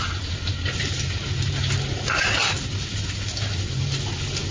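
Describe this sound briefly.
Garlic and chopped tomato frying in hot oil in a wok, with a metal spatula scraping and tapping the pan.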